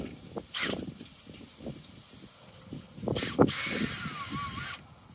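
Cordless drill spinning for about a second with a whine that slides in pitch, used to back out a screw from a plastic dashboard switch bracket. A few short knocks and clicks come before it.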